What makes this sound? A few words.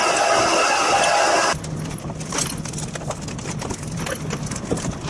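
drill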